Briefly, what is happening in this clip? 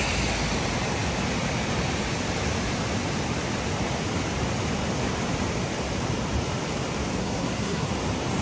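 Brown floodwater of the swollen Los Angeles River rushing down its concrete channel and churning white against a concrete bridge pier, a steady rushing of water.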